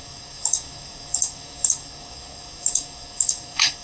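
Computer mouse button clicks: about six quiet clicks spread over four seconds, each a quick press-and-release pair, over a faint steady hum.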